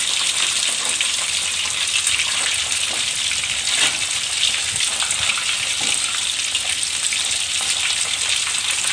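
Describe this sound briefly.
Whole cá mè dinh fish shallow-frying in hot oil in a wok: a steady sizzle and crackle.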